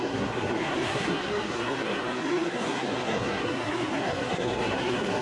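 A freight train's tank cars and double-stack container cars roll past close by, their steel wheels running on the rails in a loud, steady rush of noise. A few faint, thin squealing tones are mixed in.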